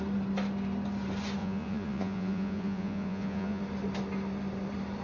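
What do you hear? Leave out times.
Heavy diesel machinery running steadily with a constant droning hum.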